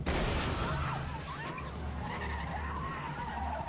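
Muscle car engines rumbling in a high-speed chase, with tyres squealing. The squeal starts suddenly about a quarter second in and wavers in pitch.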